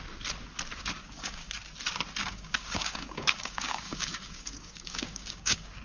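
Footsteps crunching irregularly on trampled grass and soil, with a faint low rumble underneath.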